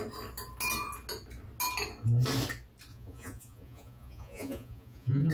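Metal spoons and chopsticks clinking and scraping against ceramic bowls during a meal, with sharp ringing taps about a half and one and a half seconds in.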